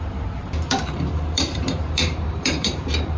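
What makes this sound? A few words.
kitchen utensils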